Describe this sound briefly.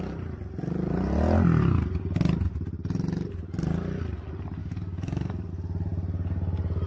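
Small dirt bike engine revving up and down over and over, with several loud throttle surges as the front wheel is lifted into wheelies, easing back toward a lower drone between them.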